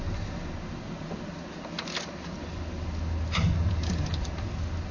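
A wrench on the crankshaft bolt turns a Toyota Solara engine over by hand, with a few sharp metal clicks and knocks about two and three and a half seconds in, over a low steady hum. The engine is being rotated to check that the new timing belt's marks line up again.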